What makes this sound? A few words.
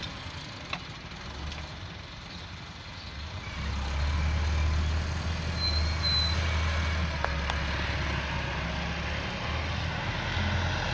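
tractor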